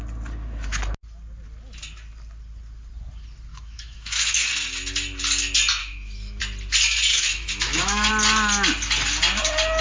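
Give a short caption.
A tractor-driven feed auger runs loudly, unloading ground corn.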